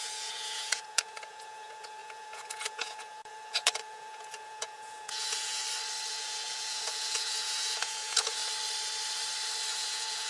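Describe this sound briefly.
Butane canister blowtorch hissing steadily as its flame scorches the surface of a pine board, with a faint steady tone under the hiss.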